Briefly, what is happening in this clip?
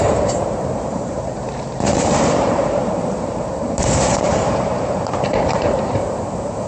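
Aerial fireworks shells bursting in a city display.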